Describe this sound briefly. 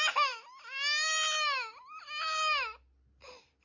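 Small children crying: about four long, wavering wails with short breaks between them.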